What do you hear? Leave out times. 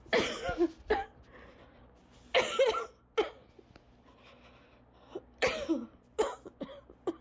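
A person coughing over and over in an asthma coughing fit, unable to stop.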